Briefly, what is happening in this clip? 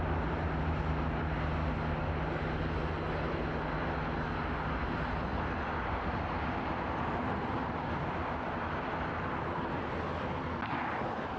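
Jet engines of a Ryanair Boeing 737 MAX 8 (CFM LEAP-1B turbofans) running on the runway, a steady roar.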